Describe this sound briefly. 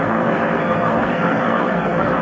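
Paramotor trike engine droning steadily in flight, heard muffled as a constant hum through a Bluetooth headset microphone.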